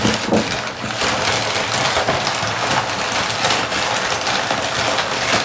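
Crinkling and rustling of packing paper, with a couple of light knocks at the start, as wrapped decorations are unwrapped and handled.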